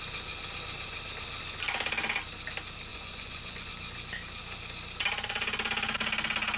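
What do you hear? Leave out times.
Milling machine with a gear cutter running, taking test cuts into the clock barrel's rim to set tooth depth.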